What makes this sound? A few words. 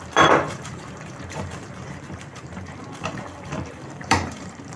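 water pouring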